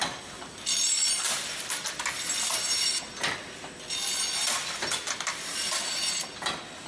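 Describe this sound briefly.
Automatic CNC crimped wire mesh weaving machine running: a steady stream of sharp metal clanks and rattles from its weaving strokes.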